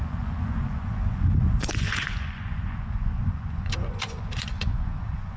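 A single .22 LR rimfire shot from a Bergara B14R bolt-action rifle about two seconds in. About two seconds later come four quick, lighter clicks as the bolt is worked to chamber the next round.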